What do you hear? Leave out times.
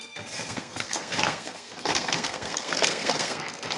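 Wrapping paper being torn and crumpled by hand as a present is unwrapped, in a run of irregular ripping and crackling rustles.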